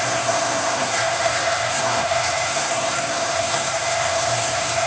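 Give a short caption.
RF45 CNC mill spindle running a 1/8-inch ball end mill at 6800 RPM, steadily 3D-surfacing the front panels of a 1911 slide.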